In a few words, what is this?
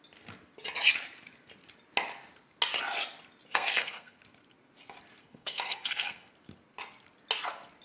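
spoon in pot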